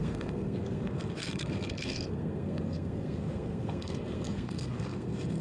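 A few short clicks and small metallic clinks, the loudest about a second and a half and two seconds in, as the hooks of a plastic jerkbait are worked free from a small largemouth bass's mouth.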